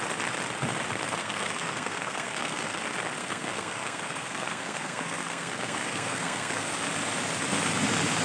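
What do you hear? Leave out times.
Steady rain falling on pavement and road, with vehicles passing on the wet road.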